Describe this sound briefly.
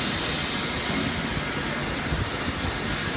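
Steady mechanical running noise of a Pressmaster RJ1 toggle-joint power press, its drive motor and flywheel whirring, with no distinct strokes or impacts standing out.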